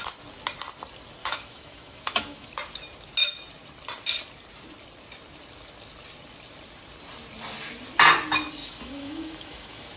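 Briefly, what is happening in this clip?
Chicken gravy sizzling in a frying pan on a gas stove.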